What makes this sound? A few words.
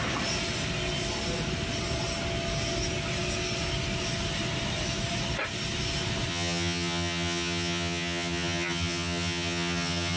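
machinery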